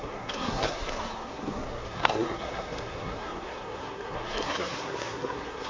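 Water splashing in several bursts as a hooked bass thrashes at the surface by the dock, with wind noise on the microphone.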